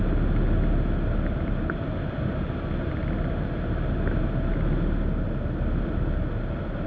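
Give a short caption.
Steady rush of air over a hang glider in flight, heard as wind on a wing-mounted camera's microphone.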